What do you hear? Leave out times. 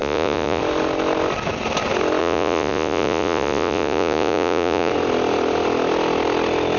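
Racing kart engine heard on board at full throttle.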